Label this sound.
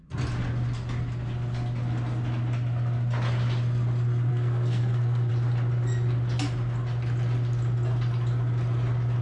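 garage door opener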